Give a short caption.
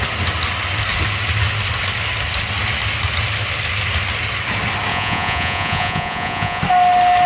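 Sound decoder of a Bachmann OO gauge Class 90 electric locomotive model playing its running sound, a steady hum, while the train's wheels tick over the rail joints.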